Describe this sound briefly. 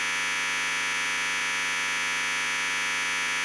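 Dial-up modem connecting: a long, high, steady beep from the answering modem.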